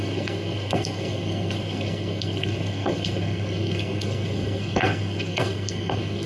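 Wooden spoon stirring chicken pieces in a thick butter and tomato sauce in a stainless steel pan: soft wet squelching with a few sharp clicks and pops, the loudest about four and a half seconds in, over a low steady hum.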